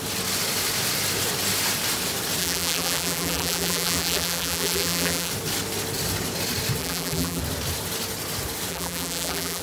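Many press cameras' shutters firing rapidly and continuously, a dense steady clatter of clicks, over a faint steady hum.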